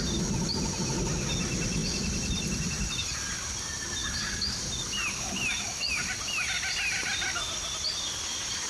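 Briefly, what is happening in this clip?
Tropical rainforest ambience: a steady high insect drone with many birds chirping and calling in short repeated notes.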